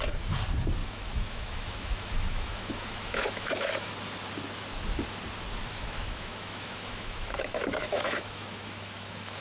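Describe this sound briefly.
Intermittent scraping and knocking of a utensil in a plastic tub and against reef rock as wet stone fix cement is scooped out and pressed into the rock seams, in short scattered strokes over a steady low hum.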